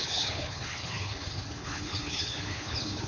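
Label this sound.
animal chirps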